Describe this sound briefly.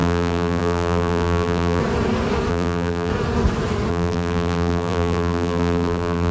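Honeybees buzzing at a busy hive entrance: a steady, wavering drone of many foragers flying in and out.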